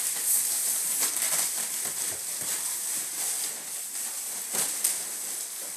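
Black plastic trash bag crinkling and rustling as the person crouched inside it shifts around, with irregular crackles and a couple of sharper ones about four and a half seconds in.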